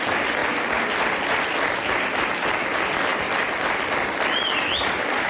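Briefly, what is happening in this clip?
Studio audience applauding steadily.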